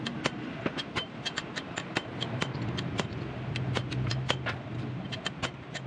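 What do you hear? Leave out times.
Hammer blows on a chisel held against the bearing lock collar of a Toyota Tamaraw FX axle shaft clamped in a vise.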